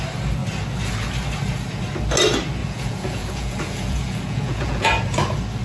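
Dishes clinking: two sharp clinks about two and a half seconds apart, the second followed quickly by a lighter one, over a steady low hum.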